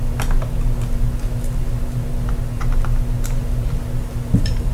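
Small screwdriver backing out the tiny side-plate screws of an Abu Garcia Ambassadeur 6500CL baitcasting reel: scattered faint clicks and ticks of the metal tip on the screw heads. A steady low hum runs underneath.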